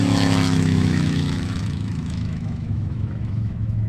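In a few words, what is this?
race car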